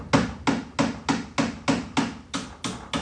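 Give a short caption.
Hammer striking overhead wooden ceiling battens, driving in nails: a light first tap.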